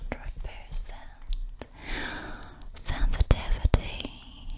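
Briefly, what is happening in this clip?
Close-miked ASMR whispering into a studio condenser microphone, with unintelligible breathy whispers broken by many sharp mouth clicks.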